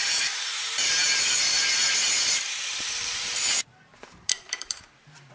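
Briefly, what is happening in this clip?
Angle grinder cutting the factory diff bush support off a steel rear K-frame.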